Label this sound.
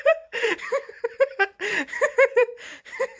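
laughter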